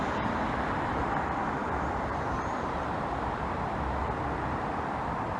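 Steady distant rumble of a passenger train pulling away, over background road traffic.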